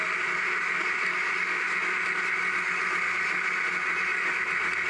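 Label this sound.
chainsaw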